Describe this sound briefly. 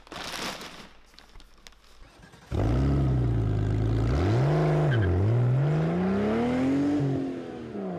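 Plastic wrapping crinkling.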